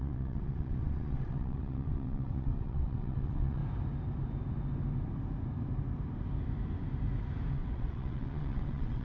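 Steady road and engine noise from inside a moving car driving through a road tunnel, with a hiss that swells near the end.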